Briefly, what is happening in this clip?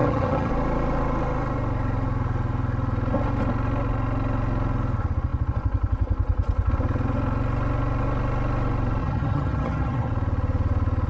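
Polaris Sportsman 570 ATV's single-cylinder engine running steadily as it is ridden along a trail.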